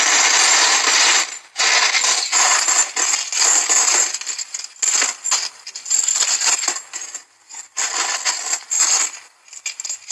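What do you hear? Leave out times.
Coins clinking and rattling in uneven bursts, as if handled and counted out.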